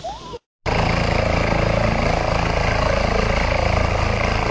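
Helicopter running close by: steady engine noise with a fast, even rotor chop, starting abruptly about a second in.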